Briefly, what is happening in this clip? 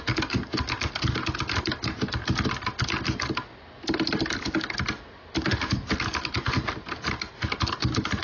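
Mechanical keyboard being typed on fast and without a break, a dense run of key clicks and clacks with a few brief pauses, played as a switch sound test.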